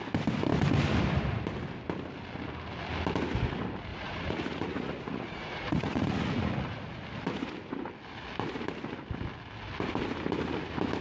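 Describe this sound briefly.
Fireworks display: aerial shells bursting in a steady barrage of sharp bangs over a continuous rumble.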